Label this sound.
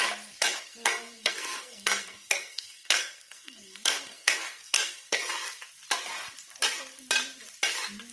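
wok stirring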